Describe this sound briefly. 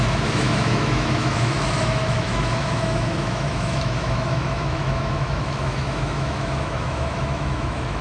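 Go-kart engines running on the track.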